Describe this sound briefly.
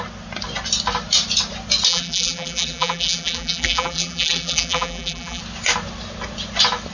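White silicone mold being flexed and peeled off a cured resin casting, giving faint crackling and clicking as the silicone lets go of the resin.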